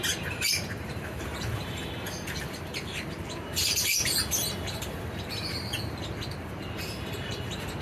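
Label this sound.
lovebird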